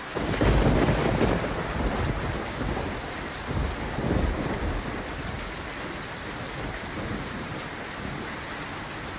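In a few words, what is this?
thunderstorm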